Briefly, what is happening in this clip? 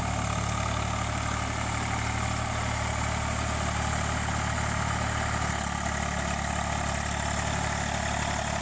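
Eicher 485 tractor's three-cylinder diesel engine running steadily under load while it pulls a rotavator through wet paddy soil.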